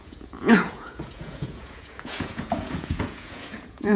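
A cat's single short meow, falling in pitch, about a second in, followed by faint rustling and soft handling noises.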